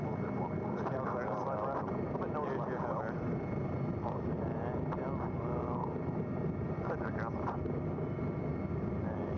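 Cabin noise of an MH-139A Grey Wolf twin-turbine helicopter running, heard from inside with the side door open: a loud, steady rotor and engine noise with a constant high whine.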